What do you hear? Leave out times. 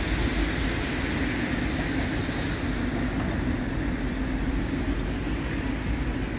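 Steady city traffic noise from cars on a wet street beside a stopped light-rail tram, with a constant low hum underneath.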